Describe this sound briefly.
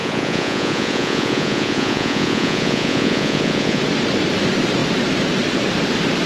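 Small waterfall spilling over limestone ledges into a pool: a steady rush of falling water.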